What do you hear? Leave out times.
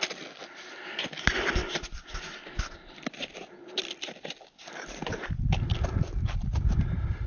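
Footsteps of a hiker in crampons on snow: irregular crunching steps with sharp clicks.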